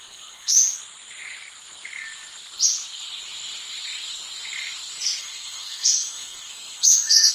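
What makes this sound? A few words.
birds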